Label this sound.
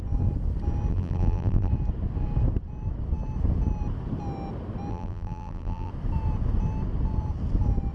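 variometer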